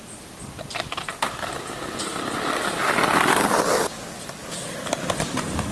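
Skateboard wheels rolling on pavement, the rumble swelling to a peak and then cutting off abruptly, followed by a run of sharp clicks and clacks from the board on the concrete footpath.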